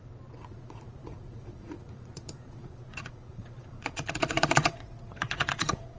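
Typing on a keyboard: a few scattered keystrokes, then two quick runs of keystrokes about four and five and a half seconds in. A faint steady low hum runs underneath.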